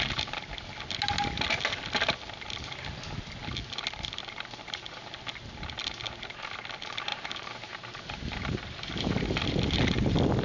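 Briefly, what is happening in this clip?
Wind buffeting the microphone of a camera on a moving bicycle, a steady rumbling rush, with frequent sharp rattles and clicks as the bike rides over the path.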